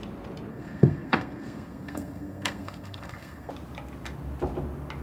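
Soft clicks and knocks of small objects being handled, the loudest a dull knock a little over half a second in, over a low steady hum.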